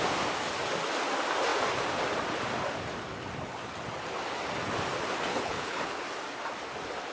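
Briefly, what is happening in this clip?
Sea waves washing ashore.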